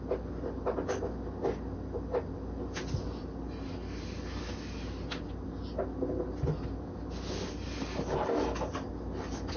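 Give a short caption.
Small toys, a plastic doll chair and a nail polish bottle, being picked up and set down on a cardboard box top: a series of light taps and clicks.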